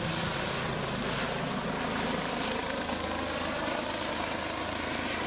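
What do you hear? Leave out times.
Helicopter flying overhead, its rotor and turbine noise steady.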